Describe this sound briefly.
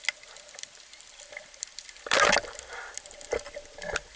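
Underwater ambience: a faint steady hum with scattered sharp clicks.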